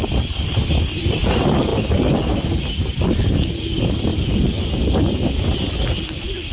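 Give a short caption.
Wind buffeting the microphone in gusts, with domestic pigeons cooing faintly.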